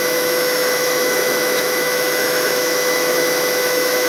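TIG welding arc burning steadily on DC: an even hiss with a constant steady hum.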